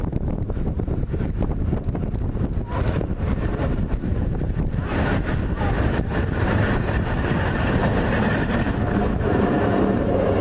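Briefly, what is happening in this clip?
Street trams on rails: a vintage tram rumbles past close by.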